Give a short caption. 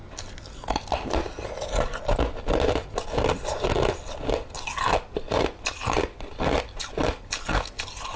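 Clear ice chunks being bitten and chewed: a dense, continuous run of loud crunches and cracks.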